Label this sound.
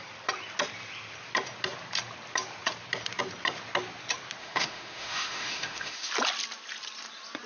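wood striking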